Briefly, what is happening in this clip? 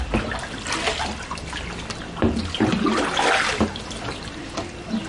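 Pool water sloshing and splashing against the hull of a Natseq modular kayak as it is rocked hard from side to side in a tipping test.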